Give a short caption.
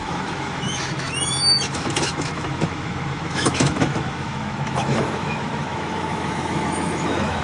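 John Deere tractor's diesel engine running steadily, with a few sharp clicks and knocks from the controls and machinery.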